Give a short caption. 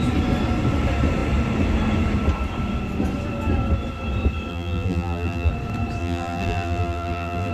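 Busan Metro 1000-series subway train with VVVF-IGBT inverter drive slowing into a station: motor and inverter whine falling in pitch over rumble and wheel squeal.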